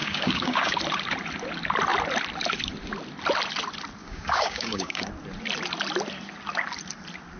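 Kayak paddle strokes: the blades dip and pull through calm water with splashing and dripping, a stroke about every second.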